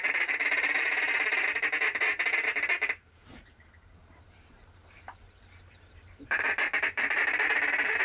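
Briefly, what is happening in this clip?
Duck call blown by a hunter: long runs of rapid quacking chatter (feed call) broken by short pauses.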